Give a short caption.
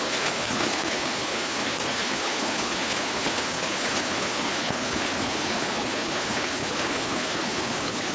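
Ocean surf breaking on a reef, a steady rushing wash of water noise.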